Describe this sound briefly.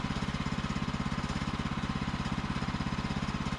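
Portable band sawmill's gasoline engine running steadily while the blade cuts through a frozen red oak log.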